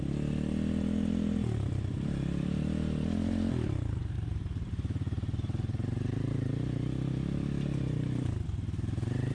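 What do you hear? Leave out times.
Honda XR dirt bike's single-cylinder four-stroke engine under riding load, its revs rising and falling again and again with the throttle.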